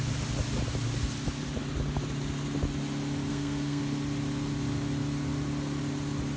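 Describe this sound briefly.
Speedboat engine running steadily at speed, with wind on the microphone.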